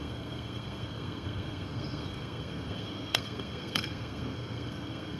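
Sharp pops of badminton rackets striking a shuttlecock, two of them about half a second apart a little past the middle, over a steady low background hum. Near the end comes a brief, loud, high-pitched sound.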